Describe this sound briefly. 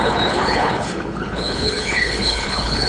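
Crawler bulldozer working, its diesel engine running under load with the steel tracks clanking and squealing.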